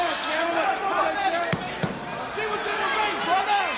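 Two sharp cracks close together, less than half a second apart, near the middle: a Singapore cane striking a wrestler's bare back. Yelling voices run under them.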